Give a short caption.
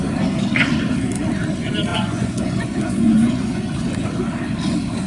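Indistinct background voices and hubbub echoing in a large hall, swelling louder a few times with nearby talk, with a few scattered faint clicks.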